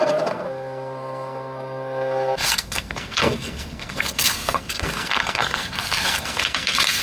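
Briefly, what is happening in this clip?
Paper rustling and crinkling as hands handle a sheet of printed labels, peel a round paper sticker off it and press it onto a kraft paper envelope, with scattered sharp clicks and taps.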